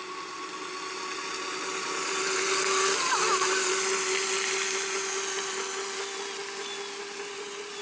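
Small moped engine running with a steady whine, growing louder as it approaches, passing close about three seconds in, then fading as it rides away.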